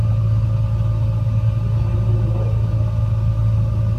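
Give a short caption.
Gas fireplace burning: a steady low rumble from the burner flames.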